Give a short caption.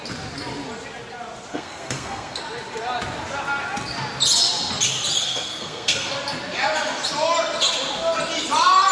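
Basketball being dribbled on a hardwood gym floor, with sneakers squeaking and players and spectators calling out indistinctly, all echoing in a large gymnasium.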